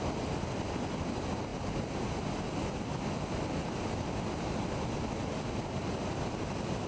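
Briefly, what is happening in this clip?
Whitewater rapids: a loud, steady roar of river water churning over and around boulders.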